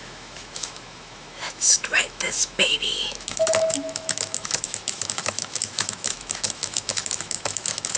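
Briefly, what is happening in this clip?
Fast typing on a computer keyboard.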